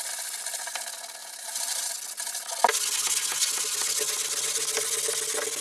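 Hand sanding a painted surface, a steady rasping rub, knocking down high spots before a final coat of paint. The sound changes abruptly about three seconds in and carries on.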